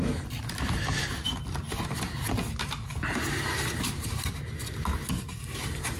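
Scattered plastic clicks and knocks from hands pushing and working a power-folding side mirror's glass against its retaining tabs. One sharp click about a third of half a second in is the loudest.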